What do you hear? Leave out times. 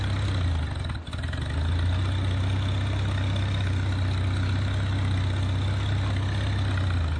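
1949 Farmall Super A's four-cylinder engine running steadily as the tractor is driven slowly, heard from the driver's seat.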